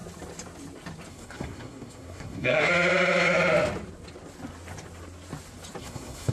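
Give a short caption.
Sheep and lambs bleating on and off, about eight separate calls, some higher and short, others lower and drawn out.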